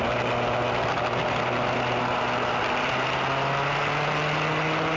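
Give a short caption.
Vintage rear-engine racing kart's engine running loud at race pace, heard onboard.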